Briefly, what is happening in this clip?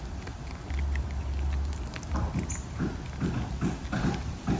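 Chipmunk working a whole peanut in its shell against its teeth and claws. Sharp scratchy scrapes on the shell.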